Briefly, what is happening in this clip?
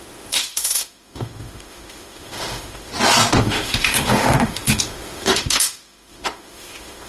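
Eaton Posi limited-slip differential being taken apart by hand: irregular metallic clinks and clanks as its steel cross shaft, gears and clutch plates are pulled out and set down on a steel bench.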